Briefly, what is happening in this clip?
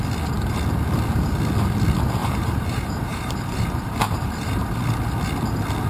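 Wind and road vibration on the microphone of a handlebar-mounted camera on a moving bicycle.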